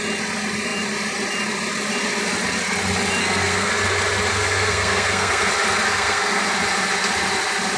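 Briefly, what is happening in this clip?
Tracked rice combine harvester's engine running steadily under load as the machine cuts its way through the paddy.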